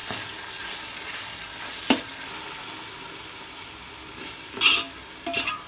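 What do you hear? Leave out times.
Chopped tomatoes and onions sizzling in oil in a metal pot as a metal spoon stirs and scrapes them, the tomatoes being cooked down until soft.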